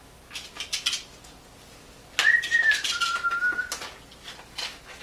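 A few light handling clicks, then an aerosol can of Ballistol oil spraying for about a second and a half: a hiss with a whistling tone that drops in pitch partway through.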